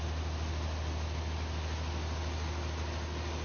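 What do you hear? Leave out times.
Sawmill's stationary engine running steadily, a deep, even hum that holds without change.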